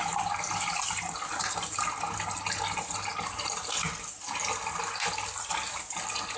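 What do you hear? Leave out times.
Kitchen tap running into a plastic bowl in a stainless steel sink while hands rub and rinse small fish, with water splashing.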